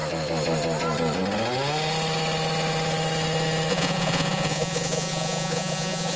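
Handheld petrol power saw running, its engine speed wavering up and down, then revving up about one and a half seconds in and held at a steady high pitch as it cuts the steel window bars, dropping back near the end.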